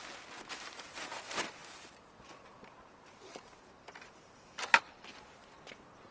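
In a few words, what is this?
plastic bag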